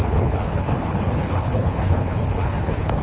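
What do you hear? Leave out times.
A motorcycle's 900 cc parallel-twin engine, the Triumph Street Twin's, running at idle as a steady low rumble.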